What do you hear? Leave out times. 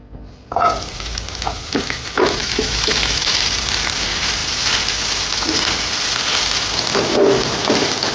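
Sliced shallots and red chilies sizzling in hot oil in a nonstick frying pan.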